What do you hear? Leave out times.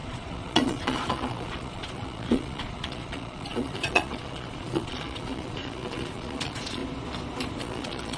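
A spatula knocking and scraping irregularly against a nonstick wok as fried chicken wings are tossed in sauce, over a steady sizzle.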